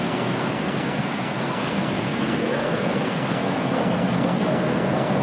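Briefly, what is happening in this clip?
Steady rushing of water in a penguin pool's circulation, an even noise throughout.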